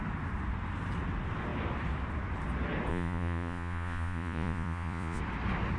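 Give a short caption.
Steady outdoor traffic noise with a constant low rumble and a couple of gentle swells, as of vehicles passing.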